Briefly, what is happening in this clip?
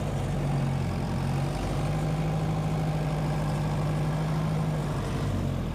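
Fiat 70-66 tractor's four-cylinder diesel engine running steadily, heard from inside the cab.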